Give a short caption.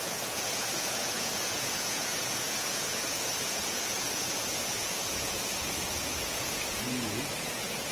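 Water of a small rocky waterfall rushing and splashing down over boulders in a steady rush.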